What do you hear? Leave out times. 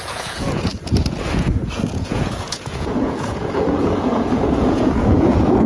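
Two-man crosscut saw rasping through a log.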